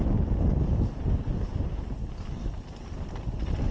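Mountain bike descending a rough dirt trail at speed: a low rumble of tyres on dirt with a run of irregular knocks and rattles from bumps. Loudest in the first second.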